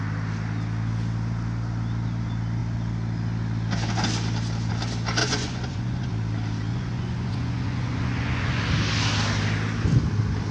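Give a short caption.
A Kobelco SK35SR mini excavator's diesel engine runs steadily while the machine digs.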